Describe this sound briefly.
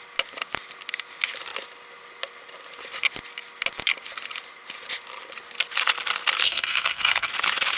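Workbench handling sounds as a circuit board is desoldered and turned over by hand: scattered sharp clicks and taps.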